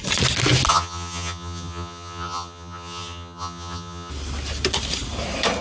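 Rustling with a few sharp clicks about half a second in, then two single clicks near the end, over a faint low steady hum: handling noises.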